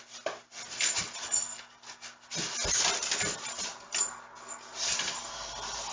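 Kitten playing with a ball and a play tunnel: irregular rustling, clattering and small knocks, busiest about two and a half seconds in, over a steady low electrical hum.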